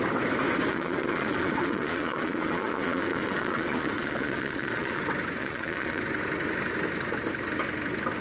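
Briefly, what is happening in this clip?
Fiat 640 tractor's three-cylinder diesel engine running steadily as its hydraulic tipping trolley lifts.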